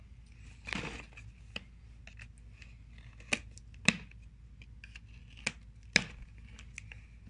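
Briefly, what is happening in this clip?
A cardboard LEGO set box being handled and opened, with scattered taps and tearing sounds.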